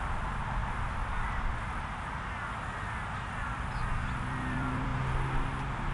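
Outdoor ambience: wind rumbling on the microphone, a steady low hum underneath, and a few faint bird calls.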